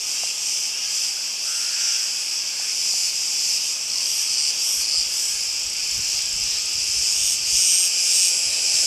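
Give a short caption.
Cicadas chirring steadily in a high, continuous drone.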